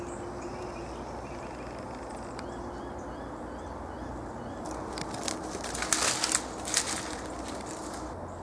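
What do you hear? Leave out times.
Outdoor bush ambience: a small bird gives a run of short, high chirps.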